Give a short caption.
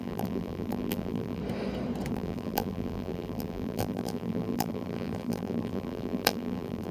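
Irregular small metallic clicks and ticks of a lock pick and tension wrench working the pins inside a 6-pin euro profile cylinder lock, with a few sharper, louder clicks among them.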